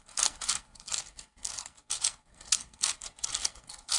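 A 6x6 V-Cube puzzle's plastic layers clicking and clacking as they are turned quickly by hand, an irregular run of sharp clicks several times a second.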